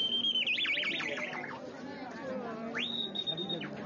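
Shrill whistle-like tones over crowd chatter. A rising note is held for most of a second, then breaks into a rapid warble. A second, higher held note sounds near the end.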